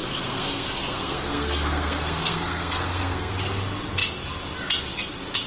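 Egg omelette frying in hot oil in a wok, with a steady sizzle, and a metal spatula clinking against the wok several times in the second half. A low rumble swells and fades in the middle.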